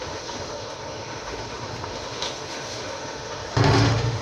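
A pot of pepper stew simmering on the stove with a steady hiss. About three and a half seconds in, loud knocks and handling noise cut in over it.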